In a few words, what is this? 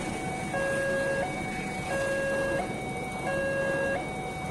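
level crossing siren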